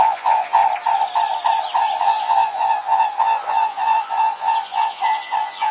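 Swans giving a rapid, even run of pulsed notes, about four a second, with fainter higher bird chirps over it.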